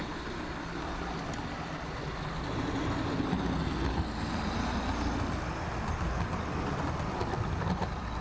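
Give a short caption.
Old Hornby OO-gauge HST model train running round a layout: the power car's motor whirring and the wheels rumbling over the track in a steady run.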